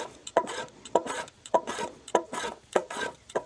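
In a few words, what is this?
block plane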